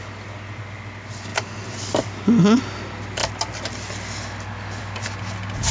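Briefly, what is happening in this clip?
Paper and craft pieces handled on a tabletop: scattered light taps, clicks and rustles as pieces are shifted and lined up.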